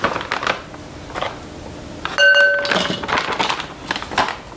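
Soft rustling and scraping from measuring baking soda out of its cardboard box. About halfway through there is one sharp clink that rings briefly, then more rustling as the box is handled.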